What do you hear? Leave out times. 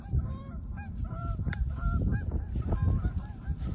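Geese honking, many short overlapping calls repeating throughout, over a low rumble of wind on the microphone.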